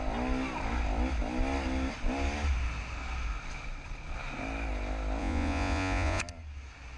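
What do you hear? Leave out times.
KTM 300 two-stroke dirt bike engine heard on board, its revs rising and falling constantly as it is throttled on and off, over a heavy low rumble.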